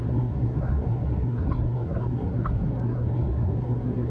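A puppy gnawing on small marrowbones: faint, irregular clicks and crunches from the chewing, over a steady low rumble.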